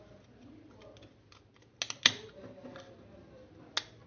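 Small clicks and light taps from handling the plastic cover, housing and circuit board of a Bluetooth speaker being reassembled. Two sharp clicks about two seconds in are the loudest, with another just before the end.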